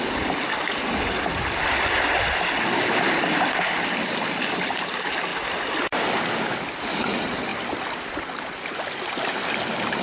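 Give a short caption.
Small waves washing through slushy ice at the water's edge.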